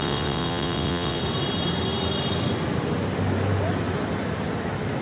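Steady roadside traffic noise, with a low engine hum joining a little past halfway.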